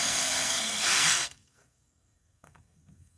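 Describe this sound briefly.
A DeWalt cordless drill-driver working screws into a wooden board.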